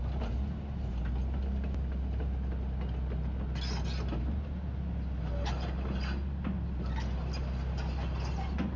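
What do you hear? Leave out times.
XCMG XE215C hydraulic excavator's diesel engine running steadily under load as the boom, arm and bucket are worked.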